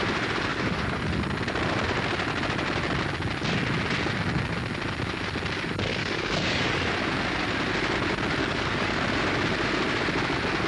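Rapid machine-gun fire from a strafing aircraft over a continuous engine drone, on a hissy old newsreel soundtrack. Near the end the sound turns deeper and louder.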